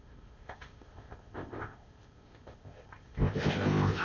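A few faint knocks and clicks as a model truck is moved aside, then about three and a half seconds in, a loud scraping rustle of a cardboard kit box being handled and slid onto the work mat.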